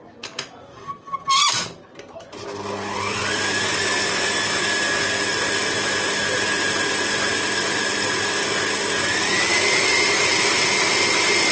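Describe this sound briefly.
Electric stand mixer beating cake batter in a steel bowl.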